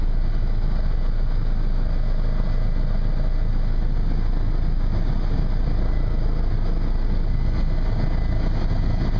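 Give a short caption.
Helicopter in flight heard from inside the cabin: a loud, steady drone of engine and rotor, with a faint high whine held over it.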